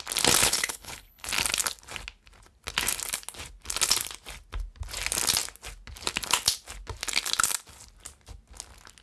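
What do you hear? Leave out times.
Thick, creamy slime with small crunchy bits mixed in, stretched, pressed and pulled by hand, giving irregular bursts of crackling and crinkling.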